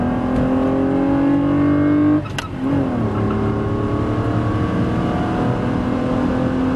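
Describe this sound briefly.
Volkswagen Golf Mk3 VR6's 2.8-litre 12-valve V6, heard from inside the cabin, accelerating hard.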